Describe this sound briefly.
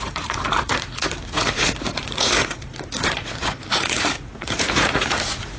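Small safety scissors snipping into a sheet of printer paper, with the paper rustling and crinkling as it is bent and handled.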